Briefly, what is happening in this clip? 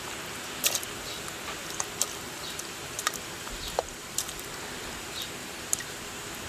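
Chunks of raw lamb and fat dropped by hand into water in a clay cooking pot, giving scattered short plops and knocks over a wood fire's crackle and a steady outdoor background hiss.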